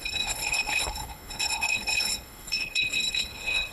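Steel valve and a thin metal tool clinking and scraping against a small glass jar of thinners, the glass ringing in several short bouts, as grinding paste is cleaned off a freshly lapped valve.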